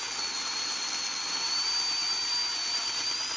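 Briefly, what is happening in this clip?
Oregon PowerNow 40-volt battery chainsaw cutting a log.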